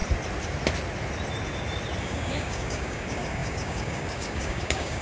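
Outdoor rural ambience: a steady hiss with a low rumble, over which faint high chirps repeat about four times a second, with a couple of faint clicks about half a second in and near the end.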